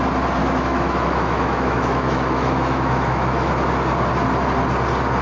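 Tractor engine running steadily as it pulls a feed mixer wagon along the feed alley.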